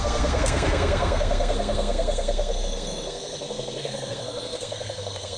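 Cane toad calling: a continuous, rapidly pulsing low trill. A low rumble sounds underneath for the first half and fades about two and a half seconds in.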